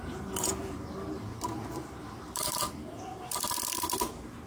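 Three short bursts of dry metallic rattling from an old clock's rusty steel movement held in a clamp. The first, about half a second in, is brief. The last, about three and a half seconds in, is the loudest and longest, at under a second.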